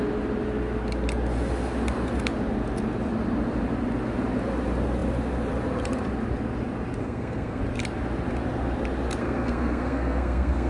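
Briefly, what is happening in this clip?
A steady low rumble of background noise, with scattered faint sharp clicks from a small knife shaving a thin wooden stick.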